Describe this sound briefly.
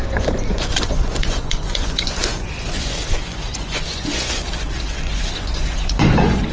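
Plastic cling film crinkling and rustling in short, scattered bursts as minced meat is wrapped around a boiled egg and squeezed into a ball by hand, with faint clicks of handling.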